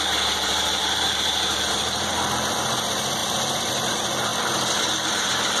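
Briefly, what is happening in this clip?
Antique American circular sawmill running, its big blade sawing through a log on the carriage with the drive engine under load.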